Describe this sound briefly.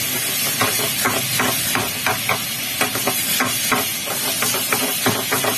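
Chicken handi sizzling in a non-stick frying pan over a gas flame, while a metal ladle stirs and scrapes against the pan in runs of quick sharp clicks with short pauses.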